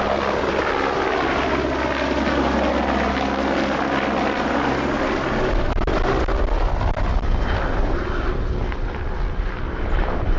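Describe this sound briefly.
Airbus Helicopters H125 (AS350B1 Ecureuil) with its Turbomeca Arriel 1D turboshaft, lifting off and flying away.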